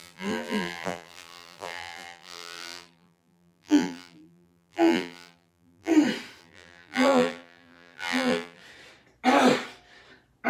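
A man's sharp, voiced exhalations, one per push-up rep, about one a second, from the effort of deep push-ups on handled push-up bars. Seven come from about three and a half seconds in, after a few lighter breaths at the start.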